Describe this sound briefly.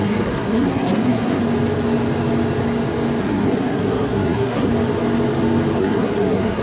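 Steady electric hum with several constant tones from the open refrigerated display cases' fans and compressor, with a few faint clicks.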